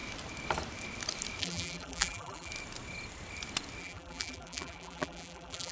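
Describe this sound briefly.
Wood fire crackling: a steady hiss with scattered sharp pops.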